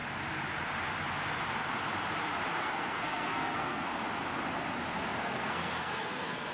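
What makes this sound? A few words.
vehicle traffic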